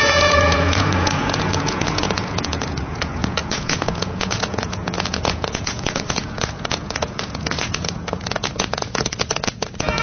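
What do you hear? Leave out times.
Burning garden shed crackling and popping in many sharp cracks.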